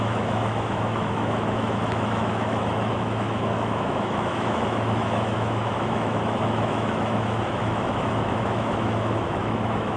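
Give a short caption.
Boat outboard motor running at a steady cruising speed, a constant low hum, with the rush of water along the hull and wind on the microphone.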